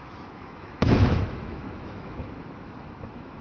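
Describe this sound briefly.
Aerial firework shells bursting.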